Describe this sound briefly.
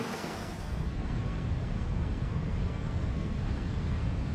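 Waterfall cascading over rock tiers: a steady rush of falling water.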